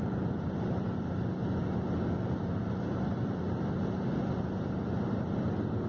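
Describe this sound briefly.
Casagrande C6 drilling rig running a down-the-hole air hammer: a steady, dense hammering mixed with the rush of compressed air blowing cuttings and dust out of the hole, over the rig's engine.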